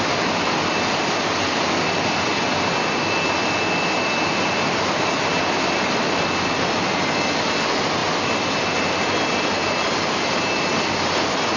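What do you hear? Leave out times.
Steady machine noise of a poultry slaughter line running, its conveyor and feather-removal machinery going at once, with a faint steady high whine over it.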